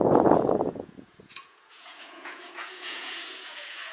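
Handling noise from fingers rubbing against the camera right at its microphone, a loud rumbling scrape lasting about a second. A single click follows, then a soft rustle.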